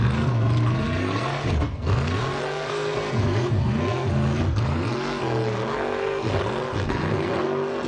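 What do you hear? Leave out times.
Formula Offroad buggy's engine revving hard again and again as it claws up steep dirt banks. The pitch sweeps up and falls back in quick repeated surges, with short dips where the throttle is lifted.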